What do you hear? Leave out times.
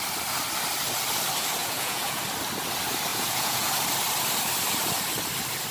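Bay waves washing and splashing against a rock breakwater.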